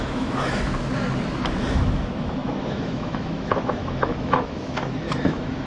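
Climbing rope being pulled up and clipped into a quickdraw carabiner, heard as a run of sharp clicks and rattles from about three and a half seconds in, over steady rustling noise.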